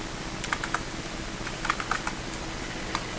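Computer keyboard keystrokes, scattered taps in small clusters, over a faint steady hum.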